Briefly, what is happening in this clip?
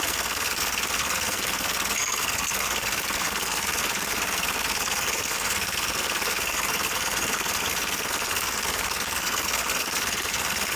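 An engine running steadily for a tractor.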